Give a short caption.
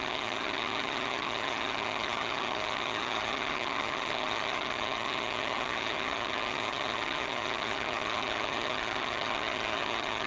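A machine running steadily: an even mechanical whirr and clatter with several fixed hum tones, unchanging throughout.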